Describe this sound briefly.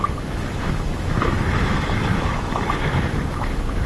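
Kayak paddling.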